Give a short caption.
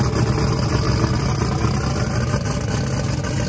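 A Fox-body Ford Mustang drag-radial race car's engine idling loudly with a steady low pulsing rumble.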